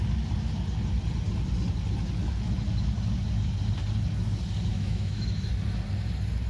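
Pontiac GTO's V8 idling with a steady low rumble.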